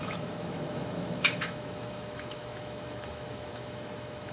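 Screwdriver tightening small screws on a Tecumseh carburetor: sparse small metal clicks, the sharpest about one and a half seconds in and another near four seconds, over a faint steady hum.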